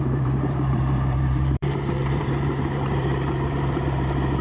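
Komatsu crawler bulldozer's diesel engine running steadily with a deep, even hum while the dozer levels the dirt. The sound breaks off for an instant about two seconds in, then carries on.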